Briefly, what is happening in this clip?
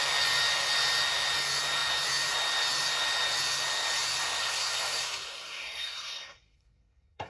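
Cordless angle grinder with a wire wheel brush scrubbing mill-scale residue off a steel plate.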